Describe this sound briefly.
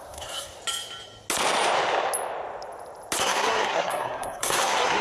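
Sig Sauer P226 Enhanced Elite 9mm semi-automatic pistol fired shot after shot.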